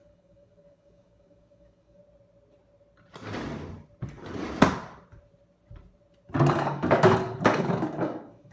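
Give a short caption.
A person moving about on a floor.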